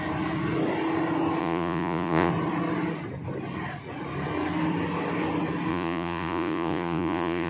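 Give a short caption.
Diesel engine of a Komatsu D85E-SS crawler bulldozer running hard as it tracks through deep mud, with an excavator's engine running alongside.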